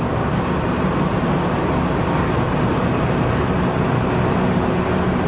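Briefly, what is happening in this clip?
Porsche engine drone and tyre roar heard from inside the cabin at steady motorway cruising speed.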